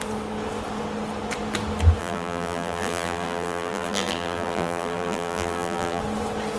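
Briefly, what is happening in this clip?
Hands handling and folding a large mass of pizza dough on a granite counter.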